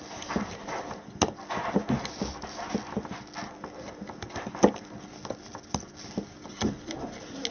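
Irregular sharp plastic clicks and taps, a second or more apart, from a cordless drill's forward/reverse switch being handled and pressed back into place on the drill.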